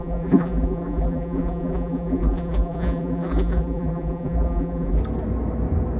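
Aquarium filter running with a steady hum, over which a turtle's claws click and scrape against the plastic basking platform and the tank as it tries to climb up, in scattered sharp clicks with a cluster between about two and a half and three and a half seconds in.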